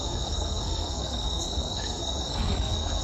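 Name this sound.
insects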